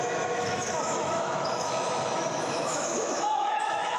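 Futsal ball being kicked and bouncing on a wooden indoor court, with players' voices echoing around a large sports hall.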